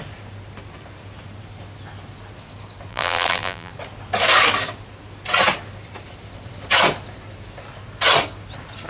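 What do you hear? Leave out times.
Steel shovel scraping into a pile of sand and cement on a concrete slab, turning mortar by hand.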